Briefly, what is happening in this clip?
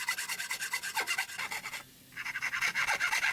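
Thin-bladed hand saw cutting into a wooden board, rapid back-and-forth strokes rasping through the wood in several long runs with short pauses between them. It is cutting the kerfs along marked lines for a hand-cut wood joint.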